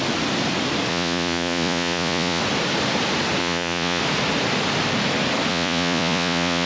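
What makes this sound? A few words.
waterfall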